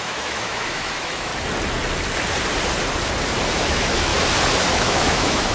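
Steady rushing of sea waves and surf, growing a little louder about one and a half seconds in.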